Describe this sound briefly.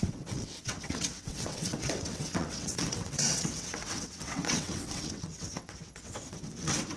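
Irregular light clicks and rustling as a plastic zip tie is worked through the grille of a plastic dog crate by gloved hands.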